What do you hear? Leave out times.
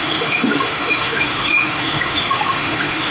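Industrial band sawmill running: the large vertical band saw gives a steady, dense mechanical hiss and hum.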